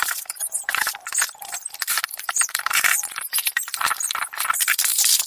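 Small hard objects clicking, clinking and rattling irregularly as they are handled and moved about on a shelf, with a sharp click right at the start.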